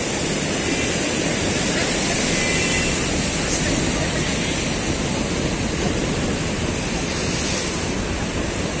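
High, rough sea surf breaking and washing over concrete breakwater blocks: a steady rushing noise with no single crash standing out.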